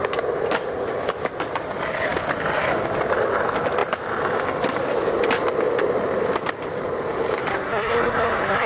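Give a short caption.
Skateboard wheels rolling steadily over smooth concrete, with many small sharp ticks over the rolling noise.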